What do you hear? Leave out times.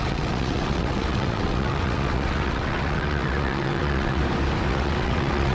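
Go-kart engines running at racing speed, heard from onboard with heavy wind rumble on the microphone, and faint engine pitches slowly rising and falling as the karts accelerate and lift through the corners.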